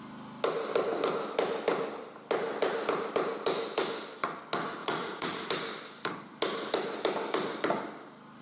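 A hammer tapping rapidly on woodwork, about four sharp taps a second, with a short pause early on and stopping a couple of seconds before the end. This is typical of fitting oak staircase floor capping, tapping it down tight into place.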